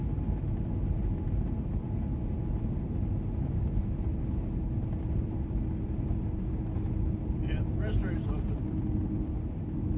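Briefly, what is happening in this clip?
Semi-truck cab interior at highway cruising speed: the diesel engine and tyre and road noise make a steady low drone with a few level engine tones.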